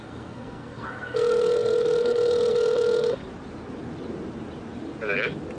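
A single ringback tone from the Samsung Gear 2 smartwatch's small speaker: one steady two-second ring starting about a second in. It means an outgoing call is ringing at the other end and has not yet been answered.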